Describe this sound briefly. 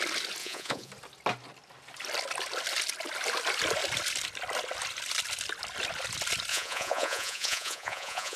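Raw chicken pieces being rinsed by hand in water, the water splashing and sloshing.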